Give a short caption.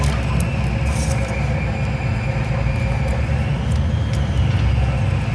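Scissors snipping through garlic leaves, heard as a few sharp clicks.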